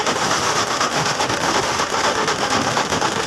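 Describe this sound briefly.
A long string of firecrackers going off on a road: small bangs packed into a dense, unbroken crackle.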